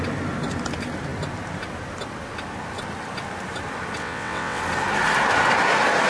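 Car turn signal ticking evenly, about three clicks a second, inside the car's cabin. A broad rush of road noise swells near the end.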